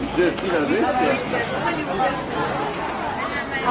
Wochenmarkt in Salzburg, jeden Donnerstag. Weekly market in Salzburg, every Thursday
8 July 2021, 09:56